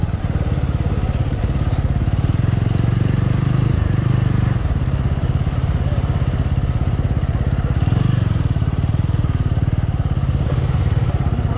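Single-cylinder motorcycle engine running steadily as the bike is ridden slowly, its note swelling briefly twice.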